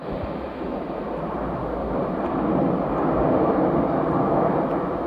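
A formation of four BAE Hawk jet trainers flying past, the rushing noise of their turbofan engines growing steadily louder.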